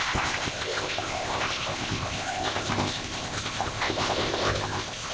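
Shallow water splashing and trickling as a small child crawls and wades through it: a steady wash of water noise with many small irregular splashes.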